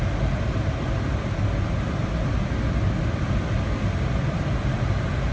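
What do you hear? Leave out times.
Steady rush of airflow around the cockpit and canopy of a Grob 103 two-seat glider in flight, a deep rumble with hiss above it and no engine.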